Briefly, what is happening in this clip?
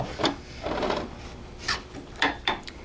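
Steel barrel nut wrench working an AR-15 barrel nut by hand: irregular metal clicks and short scrapes as the wrench is turned and reset on the nut, a few longer rubs among them.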